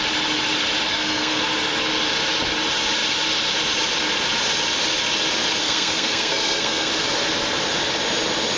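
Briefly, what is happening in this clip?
Airbus BK 117 D-3 helicopter running on the ground with its main rotor turning: a loud, steady whine from its twin turboshaft engines over the rush of the rotor. Some of its tones slowly rise in pitch.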